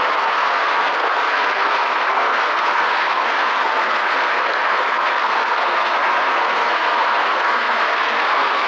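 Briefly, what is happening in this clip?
Shallow mountain stream rushing and splashing over rocks in a small riffle close by, a steady even hiss.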